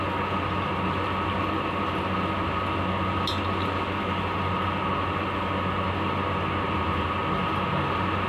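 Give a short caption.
Steady mechanical hum, even and unchanging.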